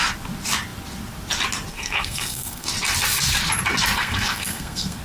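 A pet dog, faint: short breathy sounds with soft clicks and rustles scattered through.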